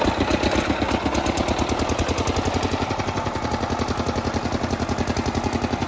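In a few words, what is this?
diesel engine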